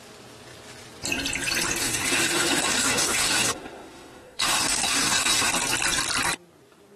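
A thin stream of liquid poured into a stainless steel bowl of kimchi seasoning, in two pours of about two seconds each with a short pause between; the second is green plum syrup (maesil-aek).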